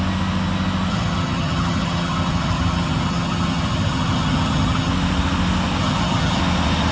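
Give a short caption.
Chiltern Railways Class 165 diesel multiple unit approaching and running past along the platform. Its diesel engine hum and wheel-on-rail noise grow steadily louder.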